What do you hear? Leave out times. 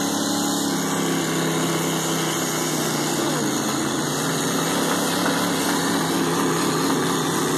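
Pickup truck engines held at high revs under heavy load, with tires spinning in mud as two 3/4-ton Chevy pickups strain against a chain in a tug of war. The engine note is steady and holds throughout.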